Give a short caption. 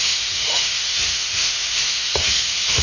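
Pork belly sizzling as it fries in oil in a wok, its fat rendering out.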